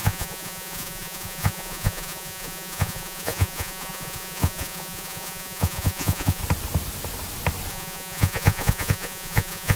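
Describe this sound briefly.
Computer keyboard keys tapped, single presses and short quick runs of clicks, over a low steady hum.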